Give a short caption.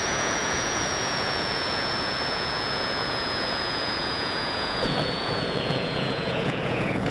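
Onboard sound of a radio-controlled BD-5 model jet's ducted fan over heavy rushing air: a high fan whine holds steady.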